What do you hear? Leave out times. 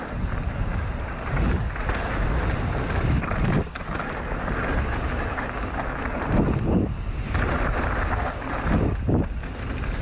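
Mountain bike riding fast down a dirt trail: wind rushing over the microphone, tyres rolling on packed dirt, and frequent knocks and rattles as the bike hits bumps.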